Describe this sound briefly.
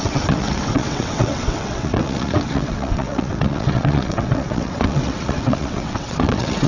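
Aerial fireworks bursting.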